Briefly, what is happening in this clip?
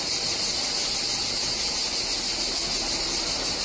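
Cicadas singing: a steady, high-pitched buzzing drone with a fast, even pulse.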